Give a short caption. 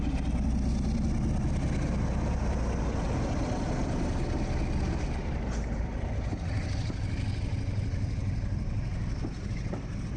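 Class 47 diesel locomotive with a Sulzer twelve-cylinder engine pulling away under power and passing close by.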